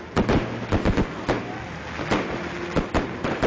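Fireworks going off: an irregular, rapid string of sharp bangs and cracks, about three a second, some overlapping.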